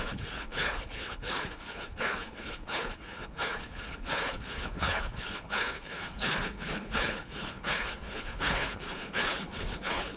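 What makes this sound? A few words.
footsteps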